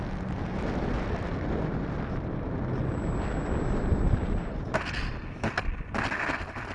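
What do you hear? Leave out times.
Rushing wind and propeller noise from an 800mm Corsair RC model plane in flight, picked up by a small camera riding on the plane.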